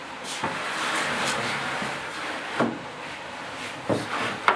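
A large 20 mm plywood sheet being laid onto the CNC table's metal square-tube base beams: a scraping slide and several knocks as it settles, the sharpest ones close together near the end.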